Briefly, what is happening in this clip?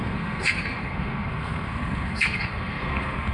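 Oriental magpie calling.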